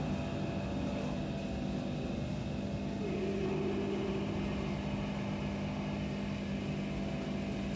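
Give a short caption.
Kawasaki C151 metro train heard from onboard, its permanent-magnet synchronous traction motors giving a steady whine over the running noise.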